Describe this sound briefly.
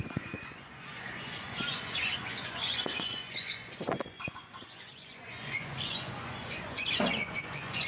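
Small caged parrots, budgies and lovebirds, chirping and chattering in quick high-pitched calls throughout.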